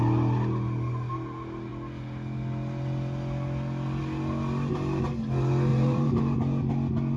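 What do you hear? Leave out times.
Truck engine revving hard with tyres squealing.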